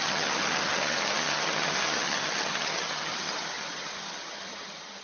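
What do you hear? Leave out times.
Aircraft paint stripper fizzing and crackling as it lifts paint off an engine valve cover.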